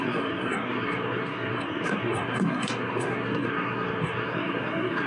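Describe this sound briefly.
Scattered metallic clicks and clinks of a 5/16 open-end wrench working a nut on an Emerson fan base's pivot bolt.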